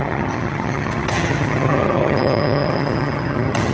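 Badminton racket striking a shuttlecock: a sharp crack about a second in and another near the end, in a reverberant hall.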